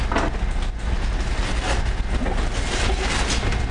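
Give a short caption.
Steady low drone of a fishing boat's engine running under way, heard from inside the galley. Over it come a few short rustles and scrapes as stale bread is torn apart by hand in a stainless steel sink.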